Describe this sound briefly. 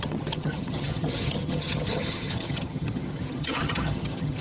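Food being handled: rustles, crackles and a few sharp wooden clicks as a crisp-skinned roast is pulled off a bamboo skewer onto a wooden plate.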